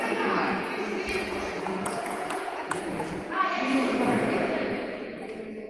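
Voices talking in a large hall, with a few sharp clicks of a table tennis ball scattered through the middle.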